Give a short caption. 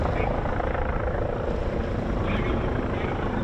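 Steady low engine rumble from boats on the river, with wind buffeting the microphone.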